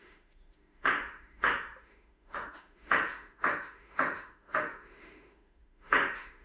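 Metal spoon tapping against a balot's eggshell to crack it: about eight sharp taps, each with a brief ring, in an uneven rhythm, the last after a pause of more than a second.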